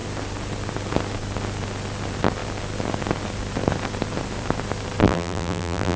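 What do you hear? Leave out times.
Steady hiss and electrical hum with scattered sharp pops and crackles: the noise floor of an old film or tape soundtrack carrying no other sound.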